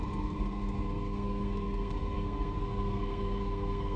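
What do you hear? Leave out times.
Mosquito XET helicopter's turbine engine running steadily with the rotor turning: a constant high whine over a low drone that pulses evenly.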